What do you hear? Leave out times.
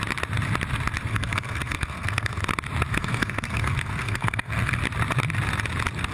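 Wingsuit freefall wind rushing steadily over the body-worn GoPro's microphone.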